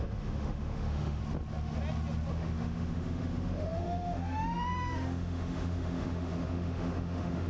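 Piston engine and propeller of a small single-engine skydiving plane running steadily, heard from inside the cabin with wind on the microphone, its note rising a little partway through. About three and a half seconds in, a passenger lets out one loud rising-and-falling whoop.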